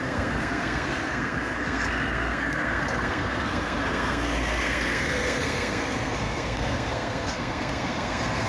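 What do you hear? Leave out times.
Road traffic on a street beside the pavement: a steady rush of tyres and engines that swells a few times as cars pass.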